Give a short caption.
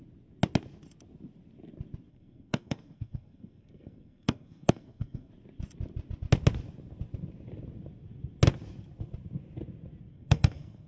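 Fireworks bursting.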